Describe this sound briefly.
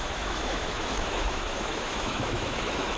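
River water flowing steadily, an even rushing hiss.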